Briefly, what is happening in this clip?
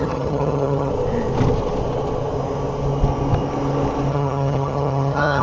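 Golf cart driving along: a steady low hum with the rumble of the ride over the ground.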